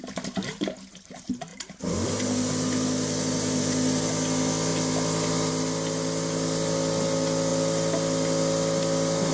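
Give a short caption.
Heating-system flush water, brown with sludge, pouring from a drain hose and splashing into a ceramic bowl.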